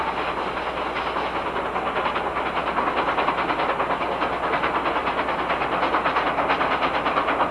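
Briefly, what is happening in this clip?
Chesapeake & Ohio 614, a 4-8-4 steam locomotive, and its train running with a steady, rapid rhythmic beat and hiss.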